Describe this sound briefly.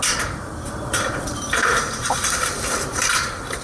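Hens right at the camera: a string of sharp taps and scratchy rustles close to the microphone as they peck and brush against it.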